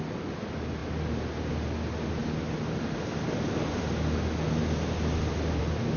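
Outdoor ambience: a steady, even hiss with a faint low hum beneath it, growing slightly louder.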